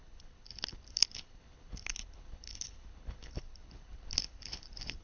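Worn ceramic-bearing jockey wheel turned slowly by hand, its unsealed bearing giving a faint, irregular crunching and clicking. The crunch comes from grit inside the bearing and its worn-out nylon races.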